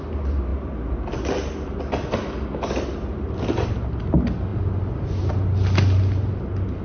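Metal spoon scraping and scooping out the inside of a raw white cabbage head: a series of short, crisp crunching scrapes, with two sharper clicks in the middle.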